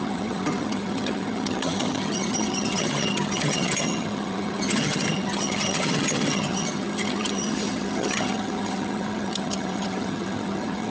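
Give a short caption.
Gemsy industrial sewing machine's motor humming steadily while switched on.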